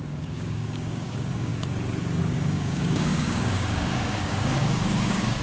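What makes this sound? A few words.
vehicle engine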